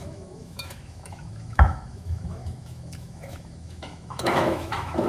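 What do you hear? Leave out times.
Metal spoon clinking against a plate while eating.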